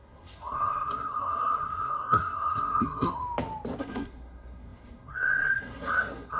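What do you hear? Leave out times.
A man whistling.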